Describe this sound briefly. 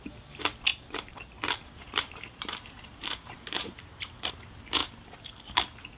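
Close-miked chewing of food in the mouth: irregular crunches, bites and wet mouth clicks.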